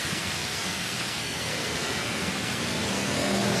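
Steady outdoor background noise, an even rushing hiss that grows slightly louder toward the end.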